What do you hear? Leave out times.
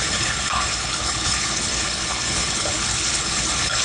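Steady sizzle of the roasting pan with its drippings heating on a lit gas burner.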